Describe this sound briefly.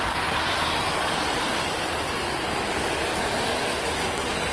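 Model train locomotives running on a DC layout.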